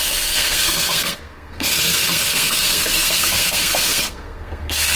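Air-pressurized canister undercoating spray gun hissing as it fogs Fluid Film oil into a truck's front fender cavity. It runs in three long blasts, with short breaks about one and a half seconds in and again about four and a half seconds in.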